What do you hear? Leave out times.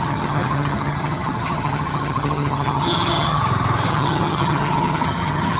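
Motorcycle engine running while riding through town traffic.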